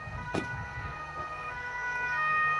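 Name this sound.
ambulance siren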